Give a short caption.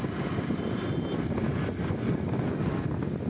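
Motorbike ridden along a road: its engine runs under a steady low rushing noise that grows louder as the ride goes on.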